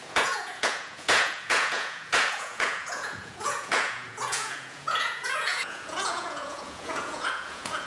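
A quick series of punches slapping into a handheld strike pad, about two a second, thinning out after about four seconds.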